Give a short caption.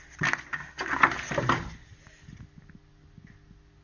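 Handling of a Festool SYS-MFT systainer's hard plastic case: irregular knocks, rattles and scrapes of the lid and body, with a few sharp clicks late on as the T-Loc latch is worked.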